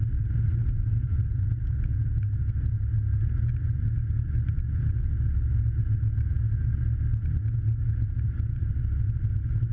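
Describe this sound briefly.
Snowmobile engine running steadily at travel speed with a constant drone.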